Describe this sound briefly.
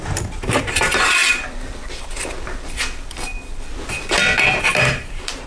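Workshop handling noise from an aluminium radiator, a plastic fan and a length of aluminium L-section trim on a wooden workbench: a run of knocks and light metallic clinks.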